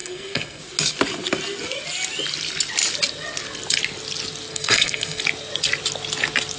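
Metal tongs stirring and lifting rice vermicelli in soup broth: wet sloshing and dripping, with scattered sharp clicks and taps of the tongs, the loudest about five seconds in.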